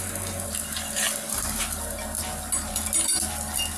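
Metal grilling skewers of kinmedai fillet clicking lightly against the grill rack as they are handled, over the faint crackle of the fish cooking on charcoal, with one sharper click about three seconds in. A steady low hum runs underneath.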